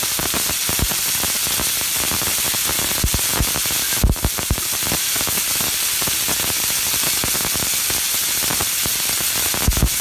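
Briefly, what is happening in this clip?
Burger patties frying in a skillet, going from raw to browned: a steady high sizzle with constant crackling of fat and a few sharp pops.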